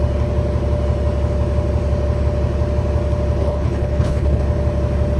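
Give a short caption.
Inside the cabin of a 2019 New Flyer XD35 bus under way: its Cummins L9 diesel engine and Allison B400R automatic transmission run with a steady rumble.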